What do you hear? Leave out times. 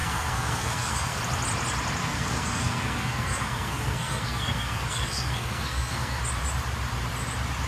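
Outdoor ambience with a steady low rumble and birds chirping now and then, over the soft rubbing of a cloth dampened with denatured alcohol wiping down a plastic kayak hull.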